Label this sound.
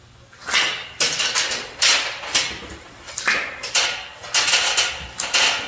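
windshield glass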